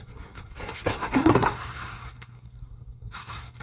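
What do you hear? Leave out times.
Pages of a large hardcover art book turned by hand.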